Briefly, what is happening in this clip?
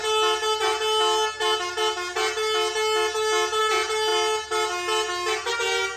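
Basuri telolet multi-tone bus horn played like a keyboard: a continuous tune of held and changing horn notes.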